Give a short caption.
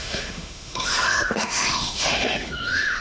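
Warm water poured into a kadai of fried spice paste and stirred in with a steel spatula.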